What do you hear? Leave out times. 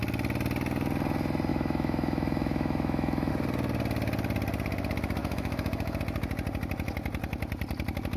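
A power tiller's single-cylinder diesel engine running under load while the machine is worked through deep paddy mud. Its speed sags and picks up again several times.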